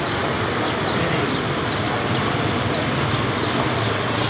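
Steady distant din of motorcycles and crowd voices, with a steady high hiss over it.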